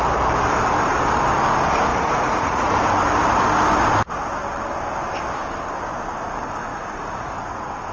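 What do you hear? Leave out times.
Steady road-traffic noise, an even rushing hiss with no distinct vehicle standing out.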